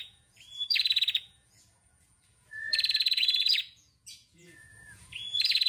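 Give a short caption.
Caged female tailorbird (prenjak) calling in repeated bouts, each a run of quick, sharp high chirps opened by a lower note, with short pauses between bouts.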